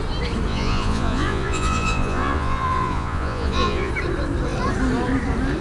Ernst-Busch-Straße, Berlin, Deutschland - housing project, yard ambience
Evening ambience, yard between houses. Since September 2017, around 450 refugees have been living in the residential building, including families with children and single travellers. The local operation is organised by the Stephanus Foundation, which supports the people with a facility management and local social workers.
(SD702, DPA4060)
1 September 2019